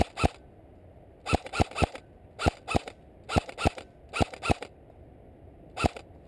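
An airsoft AKS-74 electric rifle firing single shots in quick groups of two or three. It fires about a dozen sharp, ringing shots in all, the last on its own about five and a half seconds in.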